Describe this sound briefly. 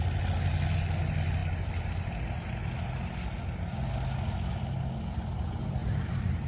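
Tank engines running as tanks drive past.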